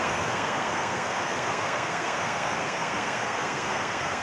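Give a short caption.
Steady outdoor rushing noise with no distinct events, fading slowly.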